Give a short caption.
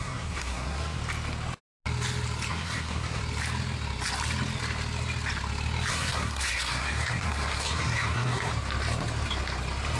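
Nissan Patrol 4x4 engine running with a steady low drone as the truck crawls over river stones and through shallow water. The tyres crunch and knock on the rocks and splash the water.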